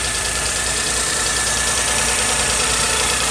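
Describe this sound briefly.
The small three-cylinder engine of a 1996 Mazda Scrum kei truck running steadily at idle.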